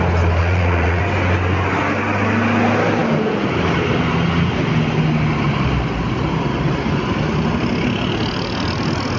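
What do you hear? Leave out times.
Mercedes-Benz diesel coach pulling away close by: a deep engine drone that shifts in pitch as the bus gets under way.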